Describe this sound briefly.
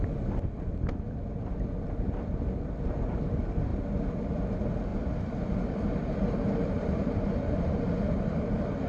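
Rushing wind buffeting the microphone, with a steady rolling rumble and hum from the tyres on pavement, during a fast downhill descent.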